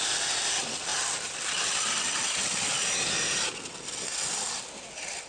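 Radio-controlled monster truck driving hard over loose dirt and dry leaves: a rough, gritty rush of motor and tyres, loud for the first three and a half seconds, easing off, with a shorter burst a little after four seconds before it fades.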